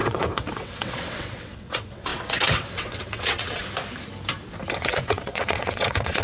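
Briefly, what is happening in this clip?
Foil-faced duct insulation crinkling and rustling as it is handled and pressed around a duct, with irregular clicks and taps, a few of them sharper.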